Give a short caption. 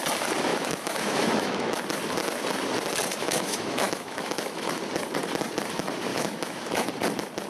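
Hand-fired fireworks going off at close range from racks of mortar tubes: a dense, unbroken stream of pops, bangs and crackling.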